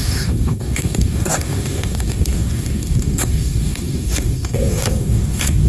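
Fixed-blade knife whittling a thin wooden stick: a series of short, sharp scrapes and clicks as the blade bites the wood, about one every half second to second, over a low steady rumble.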